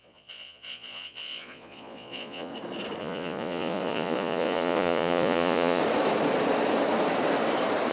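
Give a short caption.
Bassett-Lowke O gauge live-steam Enterprise locomotive and tender running on three-rail tinplate track.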